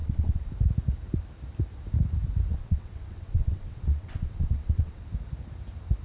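Irregular dull low thumps and rumble, a few a second: handling noise from a handheld camera being moved about.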